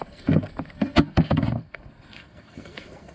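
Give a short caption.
Handling noise from a cast net being worked on a pontoon deck.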